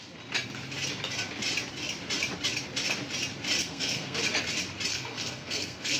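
Juice-stall work at a hand-lever citrus press: halved citrus fruit being pressed and handled, with a quick, regular run of scraping, hissing sounds about three a second.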